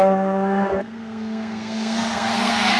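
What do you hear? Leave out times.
Rally cars driven flat out one after another on a tarmac special stage: the engines rev hard, pitch climbing through each gear and dropping at every upshift.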